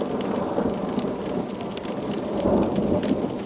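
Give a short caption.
Thunder rolling.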